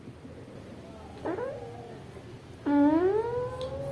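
A cat meowing twice: a short call about one and a half seconds in, then a longer meow that rises in pitch about three seconds in.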